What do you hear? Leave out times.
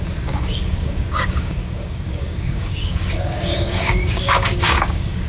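Kitchen knife cutting raw goat testicles on a wooden chopping board: soft rubbing and scraping of blade and flesh, with scattered clicks of the blade on the board.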